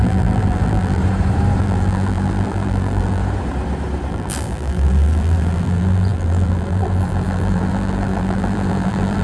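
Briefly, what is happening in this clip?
Heavy diesel engine of earthmoving machinery running steadily under a constant load.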